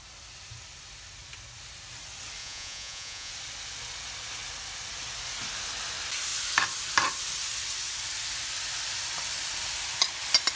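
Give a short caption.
Chopped zucchini and onion sizzling in a frying pan, with a utensil scraping and knocking against the pan as they are stirred.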